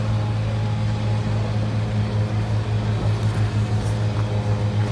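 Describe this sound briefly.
An engine running steadily at idle.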